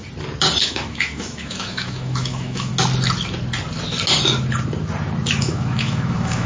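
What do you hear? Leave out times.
Close-up eating sounds: chewing rice and soto betawi with wet mouth noises, broken by several sharp clinks of a metal spoon against a ceramic plate and a glass soup bowl.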